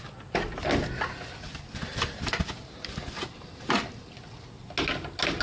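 Small engine parts handled on a workbench: a ball bearing and seal picked up and set down, giving scattered light clicks and knocks, the sharpest about four seconds in.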